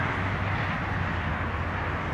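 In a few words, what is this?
jet engine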